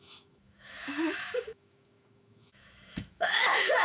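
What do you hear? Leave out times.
Young women sneezing, set off by twisted tissue spills tickled inside the nostril.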